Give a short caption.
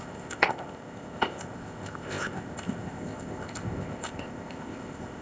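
Close-up chewing and lip-smacking of a man eating rice and beef nilaga.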